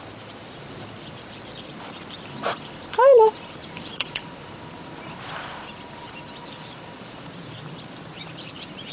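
A puppy gives one short, high yelp that rises and falls in pitch, about three seconds in, followed a second later by two sharp clicks close together; otherwise only faint background hiss.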